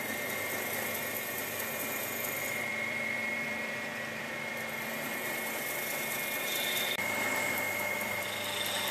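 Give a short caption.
Electric bench belt sanders running, with a linen micarta knife handle held against the abrasive belt and being ground to shape. The machine hum and grinding hiss are steady, shifting in tone a couple of times.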